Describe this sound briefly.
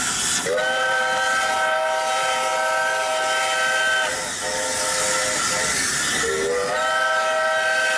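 Steam whistle of a Soviet Л-class steam locomotive, worked by hand from the cab in a run of long blasts and short toots, each blast sliding up in pitch as the valve opens, with steam hissing.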